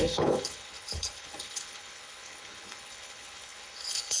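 Chicken tikka pieces sizzling faintly in a steel pan on a gas hob. A thump and a knock come in the first second or so, and a sharp clink near the end.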